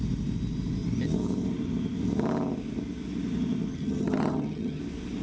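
2020 Ford F-150's 5.0-litre V8 running through a full aftermarket exhaust of high-flow pipes and MagnaFlow mufflers. It idles, then is revved briefly twice, about two seconds apart, each rev rising and falling quickly.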